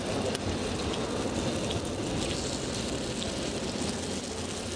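Steady wind rushing and rumbling on the microphone.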